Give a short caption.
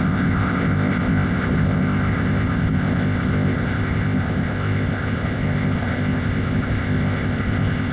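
Steady mechanical hum that runs without change, with a low drone and a fainter higher hiss.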